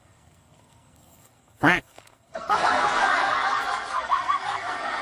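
A short, sharp pitched sound about one and a half seconds in, then a loud burst of many voices laughing together that starts suddenly under a second later and cuts off abruptly.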